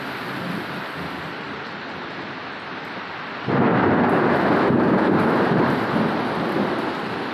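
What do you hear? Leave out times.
Steady rain falling.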